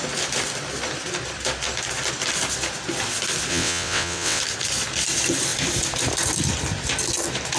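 Brown kraft paper rustling and crackling as hands fold and handle the sheets, the crackles growing louder and more frequent in the second half.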